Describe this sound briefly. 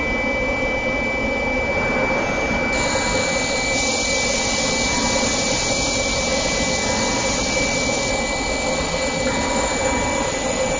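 An automatic FPC die-cutting machine with its loader and unloader running: a steady machine whir with a thin high whine.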